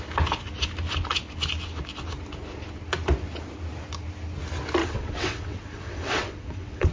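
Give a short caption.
Irregular clicks, taps and scrapes of hands fitting the plastic sprocket cover and its nuts back onto a Makita cordless chainsaw and handling the bar and chain. A faint steady hum runs underneath.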